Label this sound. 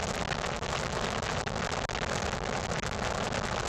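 car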